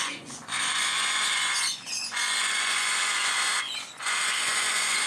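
African grey parrot giving long, harsh, noisy screeches, each about a second and a half long, repeated with short breaks between them.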